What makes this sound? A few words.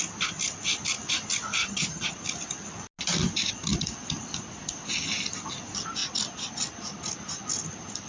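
scissors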